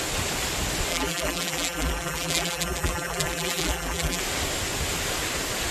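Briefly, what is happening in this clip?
Tall waterfall pouring down a rock face into a pool, a steady, unbroken rush of falling water heard close to its foot.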